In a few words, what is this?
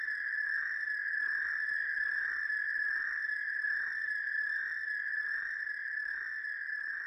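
ringing tone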